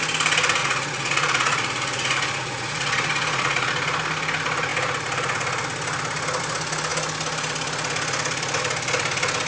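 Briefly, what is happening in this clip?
Scroll saw running, its blade cutting through balsa wood with a steady hiss over the motor's low hum.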